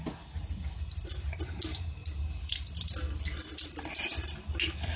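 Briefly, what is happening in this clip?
Water splashing and dripping in irregular short bursts as a wet, soapy washcloth is squeezed and scrubbed over a face.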